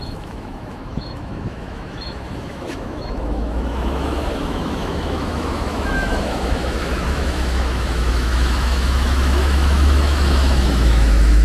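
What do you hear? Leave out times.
Road traffic noise in a city street.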